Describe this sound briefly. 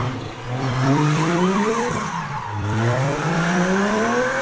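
Drift car engine revving up and down over and over as the throttle is worked mid-slide, with tyres squealing.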